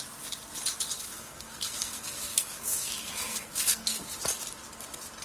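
Thin plastic gift wrapping crinkling and tearing as it is pulled open by hand: faint, irregular crackles, with a few sharper snaps around the middle.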